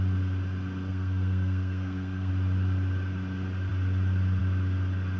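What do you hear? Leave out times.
Twin-propeller turboprop seaplane (de Havilland Canada DHC-6 Twin Otter) in cruise, heard from inside the cabin as a loud steady propeller drone.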